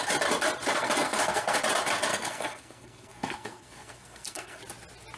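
Cardboard Happy Meal box shaken hard for about three seconds, a toy slinky rattling and knocking around inside it, followed by a couple of single knocks.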